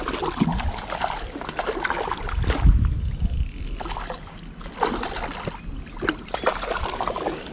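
A hooked trout thrashing at the water's surface close to the bank, splashing and sloshing in irregular bursts.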